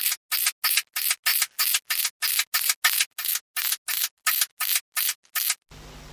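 MIG welder laying a stitch weld in short pulses: a rapid, even series of brief sizzling arc bursts, about three a second, that stops near the end.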